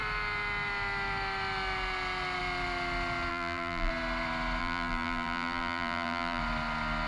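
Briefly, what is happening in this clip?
Yamaha YZF-R6's inline-four engine heard from on board.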